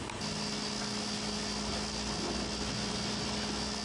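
A faint, steady electrical hum with a thin high hiss, starting just after a short click a fraction of a second in.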